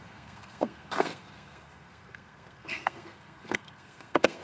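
Plastic drive-belt cover on a self-propelled lawn mower being set back in place and pressed down by hand: a few scattered plastic knocks and clicks, then a quick run of sharp snaps near the end as it seats.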